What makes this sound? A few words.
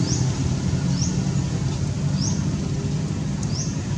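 chirp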